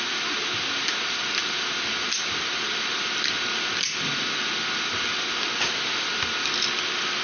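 Handheld wire cutters and an auto wire stripper being handled: about five sharp metal clicks spread over the first half, the loudest about halfway, over a faint steady hiss.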